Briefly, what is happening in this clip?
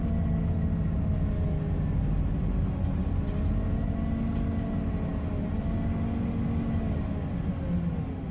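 Scania K270UB bus's five-cylinder diesel engine and driveline heard from inside the passenger cabin while under way, a low rumble with a whine that glides up and down in pitch as it pulls and eases off.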